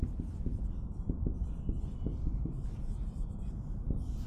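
Marker pen writing on a whiteboard: a run of short, light strokes as letters are drawn.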